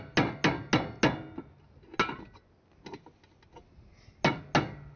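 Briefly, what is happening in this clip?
Claw hammer striking a chisel to cut slits through the lid of a large tin can: sharp metallic strikes in irregular runs of two to four, each with a short ring from the can.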